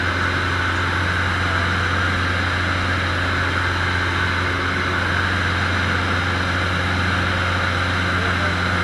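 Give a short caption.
Cessna 150's four-cylinder Continental O-200 engine and propeller droning steadily in cruise flight, heard inside the cabin. The drone holds an even pitch and level, with a low hum under a broad rushing hiss.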